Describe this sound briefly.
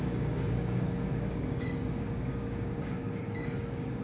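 Dessini DS-807 air fryer running with a steady hum, its touch-panel buttons giving short high beeps now and then as the temperature and timer are changed.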